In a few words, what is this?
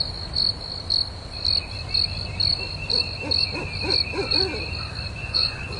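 cricket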